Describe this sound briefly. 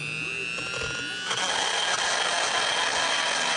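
Handheld rotary tool grinding inside a cast-aluminum intake runner while porting a Ford GT40 lower intake: a steady grinding hiss over the tool motor's hum.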